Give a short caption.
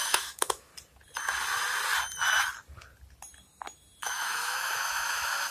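Cordless drill motor run in short bursts, spinning its keyless chuck to take up an 8 mm masonry bit.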